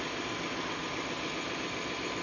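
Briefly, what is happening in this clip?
Steady, loud din of running machinery in a ship's engine room, a dense even noise with a few steady hum tones running through it.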